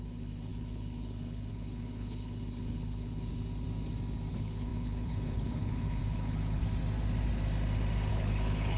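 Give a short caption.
Mahindra compact diesel tractor with a front loader and pallet forks, its engine running steadily as it drives closer, growing gradually louder.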